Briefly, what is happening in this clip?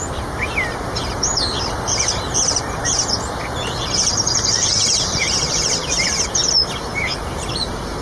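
Eastern bluebird fledglings begging with many short, high chirps and quick trills that come in thicker bursts several times.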